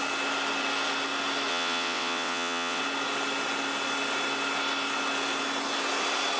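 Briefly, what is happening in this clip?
Helicopter in flight heard from inside the cabin: a steady engine and rotor drone with a constant low hum and faint high whines.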